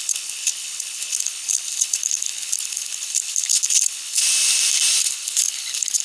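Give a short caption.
Nitrile-gloved fingers working sticky, resin-soaked chopped carbon fibre into a metal mould: quiet, irregular high-pitched crackles and squishes, in clusters with short pauses between.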